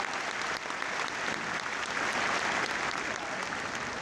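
Large audience applauding, with single sharp claps standing out from the mass; the applause dies away toward the end.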